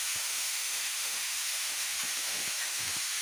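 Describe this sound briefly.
Small waterfall splashing down a rock face onto the rocks below, a steady rush of falling water.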